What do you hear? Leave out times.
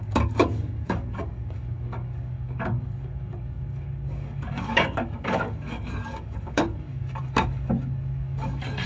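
Irregular knocks, taps and scrapes of tools and metal against a steel blanking plate under a locomotive tender, as the stuck plate is worked loose, over a faint low hum.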